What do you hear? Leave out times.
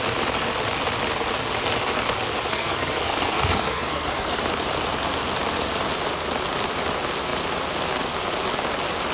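Steady rain falling and pattering on a garden's pots, leaves and paved floor, an even hiss throughout.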